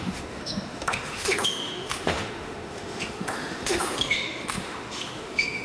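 Table tennis rally: the ball striking the rackets and the table in a quick, irregular run of sharp ticks, many with a short high ring.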